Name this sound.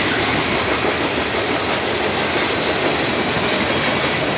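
freight train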